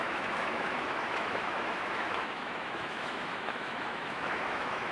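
Steady rush of river water flowing, with a single sharp tick just after the start.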